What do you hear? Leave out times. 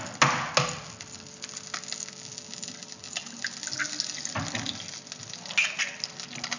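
An egg frying in a stainless steel pan on an electric stove, sizzling steadily, with several sharp knocks from the pan and utensils.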